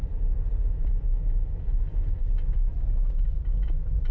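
Car cabin noise while driving over a rough dirt road: a steady low rumble from the tyres and suspension, with a few light knocks and rattles in the second half.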